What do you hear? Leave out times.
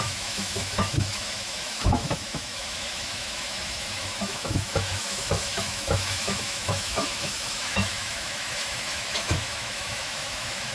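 Shredded cabbage and carrot sizzling in a metal pan while being stirred with a wooden spatula, with frequent sharp knocks and scrapes of the spatula against the pan.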